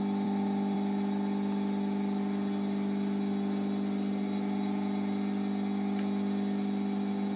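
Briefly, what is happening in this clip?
Steady electric motor hum at one unchanging pitch, with no break or rhythm.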